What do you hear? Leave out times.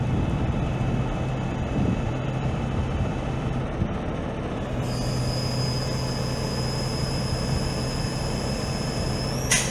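Kenworth W900's Cummins ISX diesel engine idling.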